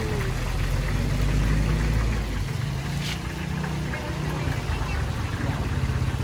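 Batter pieces deep-frying in a wide wok of hot oil, a steady sizzle, over a low steady engine-like rumble.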